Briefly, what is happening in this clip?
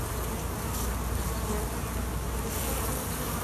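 Honeybees buzzing steadily in a dense, continuous hum of many wings at the hive entrance.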